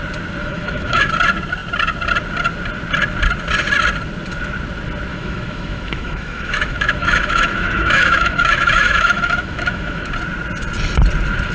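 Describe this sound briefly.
Bicycle rolling over asphalt.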